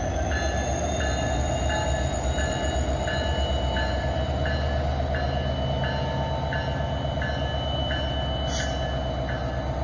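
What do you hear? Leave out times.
Norfolk Southern diesel-electric freight locomotives pulling away from a start, their engines running under load with a steady deep rumble.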